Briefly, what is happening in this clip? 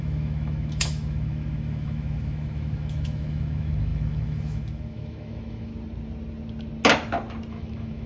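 Timing light's alligator clips being handled and clamped onto a car battery's terminals: a few sharp clicks and clacks.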